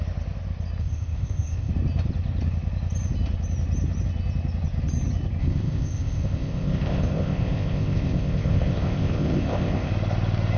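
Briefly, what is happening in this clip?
Polaris RZR Turbo side-by-side's turbocharged twin-cylinder engine idling steadily.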